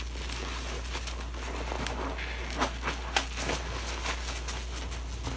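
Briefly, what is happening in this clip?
Sponge loaded with detergent foam, squeezed and kneaded by hand in a bowl of suds: faint wet squishing and a steady crackle of foam bubbles, with a few sharper clicks.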